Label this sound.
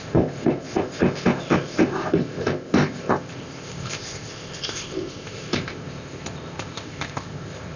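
dough slapping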